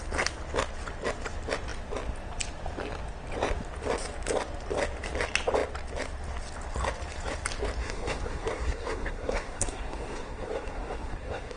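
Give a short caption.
Crunchy biting and chewing of food, a dense run of crisp crackles and wet clicks throughout.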